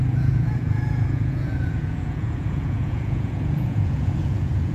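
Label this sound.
diesel locomotive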